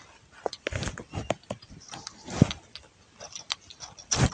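Scattered small clicks and handling noises of a fishing rod and spinning reel being handled, with two louder knocks, one about two and a half seconds in and one near the end.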